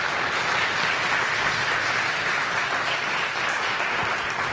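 Audience applauding in a lecture hall: many people clapping steadily, dying away right at the end.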